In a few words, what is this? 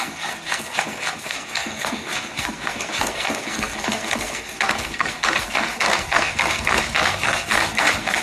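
whisk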